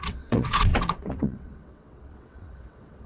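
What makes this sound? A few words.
gunshot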